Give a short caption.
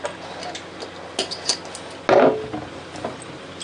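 Whiskey poured from a bottle over ice cubes in a glass: scattered clinks and ticks of ice against glass.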